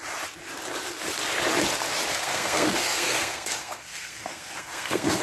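Footsteps through fallen leaves and forest litter, with rustling, and a few louder crunches about one and a half, two and a half and five seconds in.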